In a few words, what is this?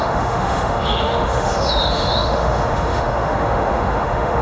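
bird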